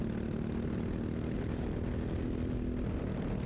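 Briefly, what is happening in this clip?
Racing kart engine running hard.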